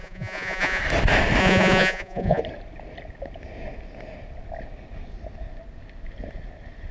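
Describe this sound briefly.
Underwater clicks, knocks and scraping on the camera housing, typical of a crayfish's claws grabbing at the camera.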